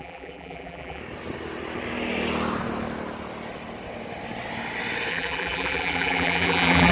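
Chery Tiggo 5x SUV driving past on an open highway: engine and tyre noise swell as it approaches and are loudest near the end. A smaller swell of passing-vehicle noise comes about one and a half to two and a half seconds in.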